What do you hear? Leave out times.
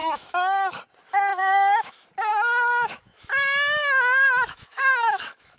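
A dog playing tug of war with a stick in its mouth, giving a string of about seven drawn-out, high-pitched whining vocalizations.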